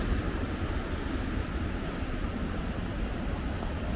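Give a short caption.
Wind rumbling on the microphone over a steady rush of ocean surf, with a few faint ticks.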